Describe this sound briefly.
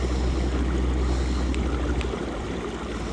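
Low steady motor hum as the kayak moves along, over the wash of water along the hull.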